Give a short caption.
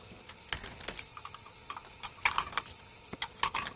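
Plastic balls running through a K'nex ball machine: irregular clicking and clattering as they roll along the plastic tracks, drop and knock against the pieces, sometimes in quick rattling clusters.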